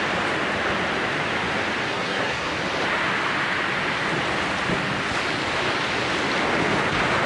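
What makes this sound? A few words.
sea waves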